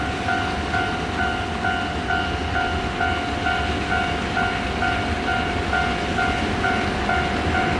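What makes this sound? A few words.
level crossing bell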